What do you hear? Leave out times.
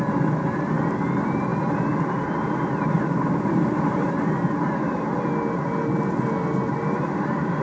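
Steady rush of air in a Duo Discus glider's cockpit under aerotow, with the tow plane's engine droning ahead. A faint variometer tone slides slowly up and down over it.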